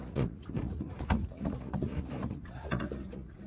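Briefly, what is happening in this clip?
Wind buffeting the microphone and water slapping against a small boat's hull, with irregular knocks and clatter and no steady rhythm.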